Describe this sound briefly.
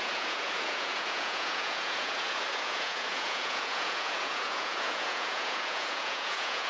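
Steady, even rush of falling water from a waterfall.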